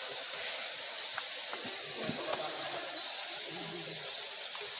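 Steady high hiss, with faint voices in the background.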